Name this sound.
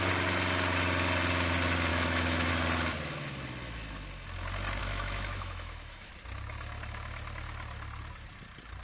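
tractor engine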